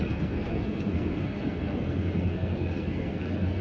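Steady low hum of a car's engine and tyres driving slowly on an unpaved dirt track, heard from inside the cabin, with a few faint ticks.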